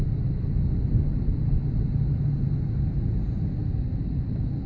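Pontiac Sunfire heard from inside the cabin while driving: a steady low rumble of engine and road noise.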